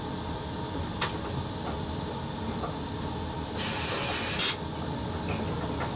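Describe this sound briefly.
A VL80 electric locomotive running with a freight train, heard inside its cab: a steady hum and rumble with a few sharp clicks.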